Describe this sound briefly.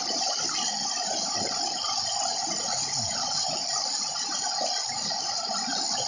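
River water rushing and churning over rocky shallows, a steady crackling hiss.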